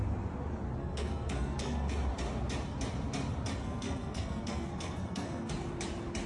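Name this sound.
hammer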